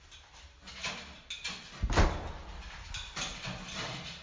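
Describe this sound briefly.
Clicks and clunks from a building's entrance door and metal wall mailboxes being handled.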